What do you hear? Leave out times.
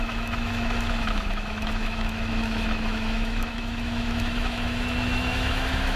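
Yamaha Apex snowmobile's four-stroke engine running under way over a low rumble.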